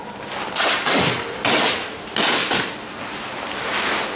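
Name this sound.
rustling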